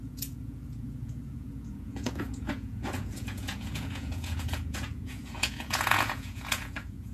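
Small plastic Lego pieces clicking and scraping in the fingers as a part is pushed at a minifigure without snapping on. The irregular clicks start about one and a half seconds in and thicken into a quick flurry about five and a half seconds in.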